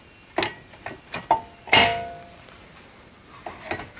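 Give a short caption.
Metal knocks and clanks as a brake caliper is fitted back over new brake pads.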